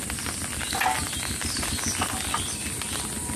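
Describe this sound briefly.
Scattered light knocks and clicks over a low rumble.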